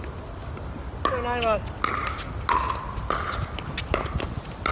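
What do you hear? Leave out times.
Pickleball rally.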